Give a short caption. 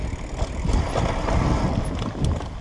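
Mountain bike rolling down rocky dirt singletrack: a steady low rumble of tyres and wind on the microphone, with sharp clicks and knocks from the bike rattling over rocks and roots.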